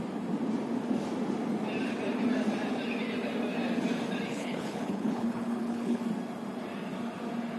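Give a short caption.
Express passenger train running through a station without stopping: a steady rumble of coach wheels on the rails.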